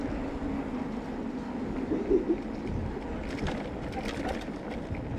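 Street ambience heard from a moving bicycle: a low rumble with a steady vehicle-engine hum in the first half, then a run of light clicks and ticks later on.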